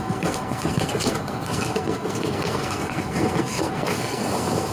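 Cardboard box and packing material being handled and opened: irregular rustling with many small clicks and scrapes.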